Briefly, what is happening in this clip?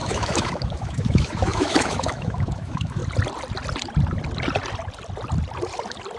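Double-bladed kayak paddle dipping and splashing in the water with each stroke, drips running off the blades, over a low rumble of wind buffeting the microphone.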